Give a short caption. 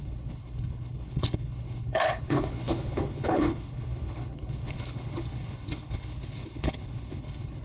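Kitchen handling noises while dressing julienned carrots: irregular clicks, taps and knocks of a metal measuring spoon, bottles and seasoning containers against a plastic bowl and the counter, two of the knocks much louder than the rest. A faint steady low hum runs underneath.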